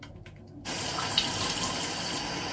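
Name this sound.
water tap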